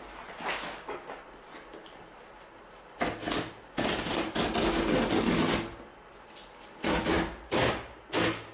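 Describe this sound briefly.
Packing tape on a cardboard box being slit open with a blade and pulled off: light knocks of the box being handled.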